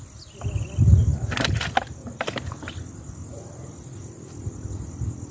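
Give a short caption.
Outdoor ambience.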